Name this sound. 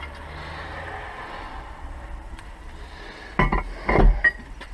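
differential housing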